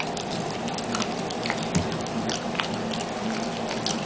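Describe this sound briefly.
Miniature pinscher chewing a piece of raw broccoli.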